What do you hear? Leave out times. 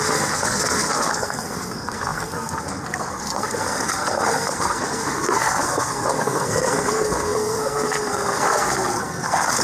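Golden retrievers wading and paddling through a shallow river, the water splashing and sloshing around them in a steady run of splashes.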